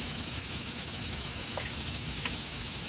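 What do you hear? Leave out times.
Steady high-pitched chirring of insects in the surrounding grass and trees, one layer pulsing on and off over a constant one. A few sharp clicks and taps cut through it as parts of the outboard motor are handled.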